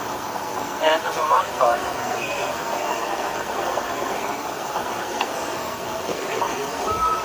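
Steady running noise of a vehicle moving along a woodland track, played back through a phone's speaker. A brief voice is heard about half a second in.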